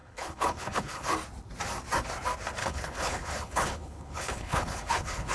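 Wheel woolie brush scrubbing back and forth inside a foam-covered alloy wheel's barrel, a rhythmic rubbing of about three strokes a second.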